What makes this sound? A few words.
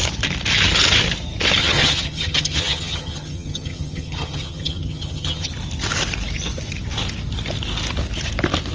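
dry leaves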